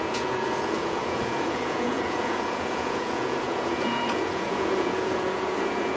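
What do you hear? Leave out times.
MendelMax 3D printer running a skirt pass: its stepper motors whine steadily over a constant hum.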